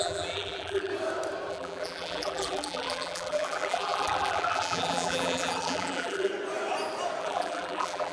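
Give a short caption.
Live sound of a basketball game in a gym: the ball bouncing on the hardwood court among the voices of players and spectators, echoing in the large hall.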